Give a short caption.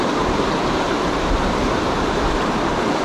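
Mountain stream rushing steadily over a shallow, boulder-strewn riffle, an even wash of water noise.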